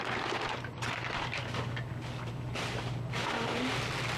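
Plastic bag and paper crinkling and rustling in irregular bursts as items are rummaged through and handled.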